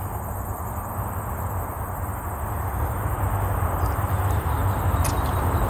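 Outdoor background: a steady low hum with a faint, steady high insect drone of crickets or cicadas.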